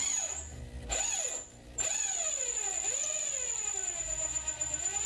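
Corded electric drill boring a 3/8-inch hole through the car's sheet-steel underbody, the bit squealing on the metal in a pitch that wavers up and down over a steady high motor whine. The drilling eases off briefly about a second in and again just before two seconds.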